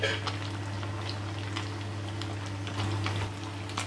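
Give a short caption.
Chicken kababs sizzling and crackling in hot oil in a frying pan.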